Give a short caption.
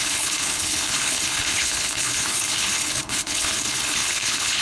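Stick (MMA) welding arc from a Weldinger EW 140 Mini inverter set to 85 A with a 2.5 mm electrode, laying a short bead.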